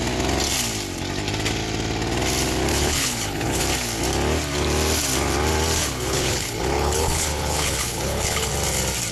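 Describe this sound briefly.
Backpack brush cutter engine running under load while cutting grass and brush, its speed rising and falling repeatedly, with many sharp ticks of debris striking the cutter. The engine has the rough "snoring" (ngorok) note that the owner is asking about, without knowing its cause.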